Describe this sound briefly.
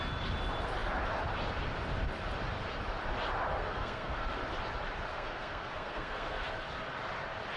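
Jet engines of an Airbus A330-900, its Rolls-Royce Trent 7000s, running as the airliner rolls along the runway: a steady rushing jet noise.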